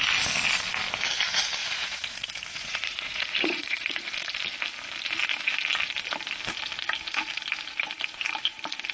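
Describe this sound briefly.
Chicken drumsticks sizzling in a small frying pan over a wood-burning chip stove, with many light crackles and ticks.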